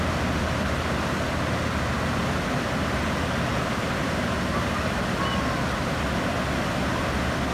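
Man-made waterfall cascading over rocks into a pond: a steady, even rushing of falling water.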